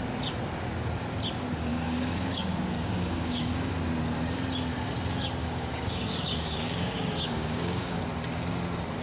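A bird chirping over and over, short high chirps about once a second, over a steady low hum from a running engine or motor.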